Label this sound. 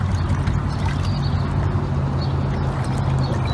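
trolling motor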